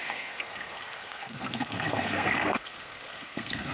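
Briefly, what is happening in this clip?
Underwater sound of scuba divers breathing through their regulators.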